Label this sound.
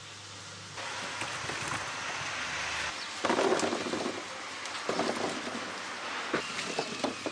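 ice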